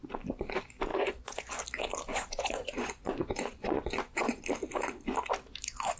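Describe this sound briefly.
A person biting into and chewing a Baskin-Robbins injeolmi ice cream macaron, close to the microphone. Many short, sharp, irregular mouth clicks and chewing sounds.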